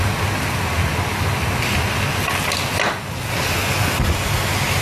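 Steady low hum of room noise, with a few light clicks and a sharp click about three seconds in, then a low knock a second later, from the plate of biryani and serving utensils being handled.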